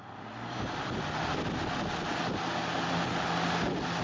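Galaxy 3713 box fan running up to speed with its blade freshly epoxied back onto the hub. The motor hum and rush of air build over the first second, then run steadily.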